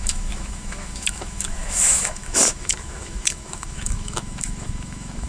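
Close-up eating sounds: a person chewing and biting into food, with scattered crisp crunches, one sharper crunch about two and a half seconds in, over a low steady rumble.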